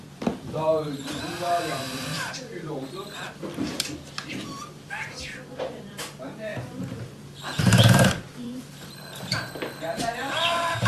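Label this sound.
cordless drill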